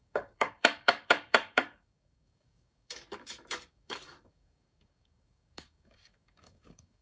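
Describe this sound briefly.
Pokémon trading cards and clear rigid plastic top loaders being handled.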